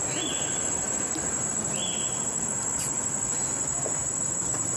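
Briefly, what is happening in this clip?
A steady, high-pitched drone of insects in the trees, faint.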